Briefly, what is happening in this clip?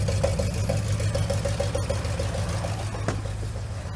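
Chevrolet Corvette V8 engines running and revving.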